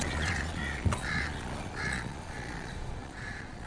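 Crows cawing faintly in a run of short calls about every half second, with a single sharp click about a second in.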